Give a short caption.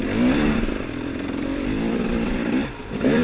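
Off-road dirt bike engine revving up and down repeatedly as it is ridden over trail terrain, with occasional knocks and clatter.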